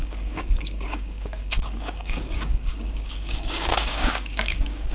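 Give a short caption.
Close-miked crunching of humidifier freezer frost being bitten and chewed: a run of crisp crackles and crunches.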